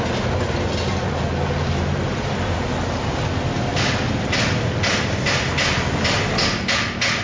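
A steady low drone with rhythmic rasping strokes that start about halfway through and quicken, then a sudden cut near the end to the hissing rasp of wood being sawn in a workshop.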